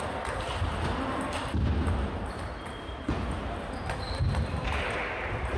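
Scattered sharp clicks of a table tennis ball off bats and table, mixed with a few heavier dull thuds, echoing in a large sports hall.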